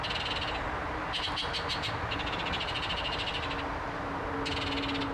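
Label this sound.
animal calls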